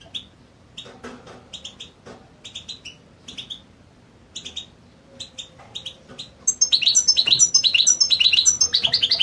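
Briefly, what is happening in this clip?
European goldfinch singing: phrases of fast, high twittering notes, broken by scattered single notes.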